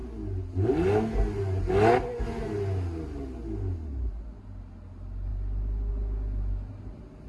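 Honda Accord V6 revving through a Borla axle-back exhaust while standing still: a small blip, then two sharp revs about a second apart, then it settles back to a low idle.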